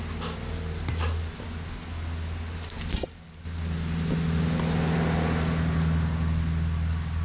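Two sharp knocks close together about two and a half seconds in, the second the loudest: the hard plastic Jolly Ball being kicked up into the air. A steady low hum runs underneath.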